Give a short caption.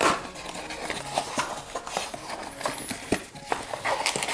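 Cardboard trading-card box being torn open by hand, with rustling and crinkling of the cardboard and the foil card packs inside, broken by sharp clicks.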